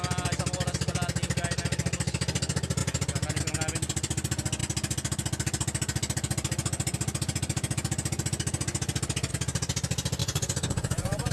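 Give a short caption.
Engine of a motorized outrigger boat (bangka) running steadily while the boat travels at speed, a loud, rapid pulsing drone.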